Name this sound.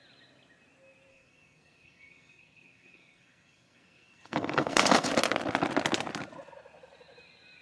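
wild turkey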